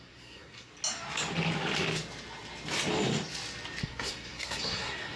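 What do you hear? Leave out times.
Hand tools and small metal parts being handled at a scooter's front axle: a few sharp clicks and knocks, with rustling of handling in between.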